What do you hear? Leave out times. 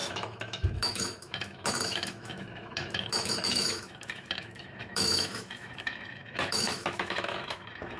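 Glass marbles rolling down a wooden HABA marble run's zigzag chutes, clicking and rattling against the wood and each other in a near-constant stream.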